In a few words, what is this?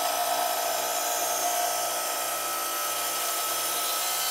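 rock saw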